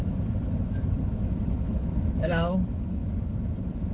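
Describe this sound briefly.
Steady low rumble of a stationary car's idling engine heard from inside the cabin.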